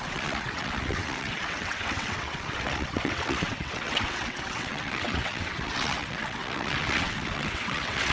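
Wind buffeting the microphone in uneven gusts, over water rushing and slapping along the hull of a small sailboat under sail.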